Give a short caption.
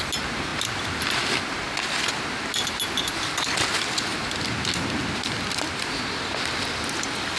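Camping gear being unpacked by hand: small metal fittings clinking and jangling in a string of irregular sharp clicks, some with a brief metallic ring, over a steady rustle of handled nylon sacks and packaging.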